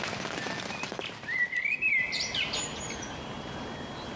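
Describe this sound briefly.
Rain falling on shallow floodwater, a steady patter with scattered drips.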